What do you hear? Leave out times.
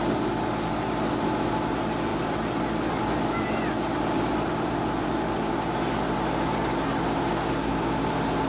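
Tractor-driven wheat thresher running at steady speed while cut wheat is fed into it: a loud, even mechanical drone with a constant hum that does not change.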